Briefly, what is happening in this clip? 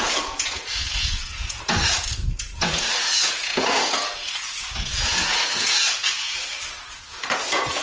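Steel finishing trowel scraping joint compound onto drywall in repeated irregular strokes.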